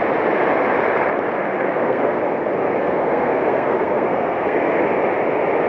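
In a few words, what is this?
ocean surf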